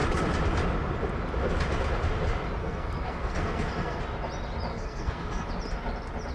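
Railway coaches running away into the distance, the rumble and clicks of their wheels over the rail joints slowly fading. Birds chirp as the train dies away, about four and a half seconds in.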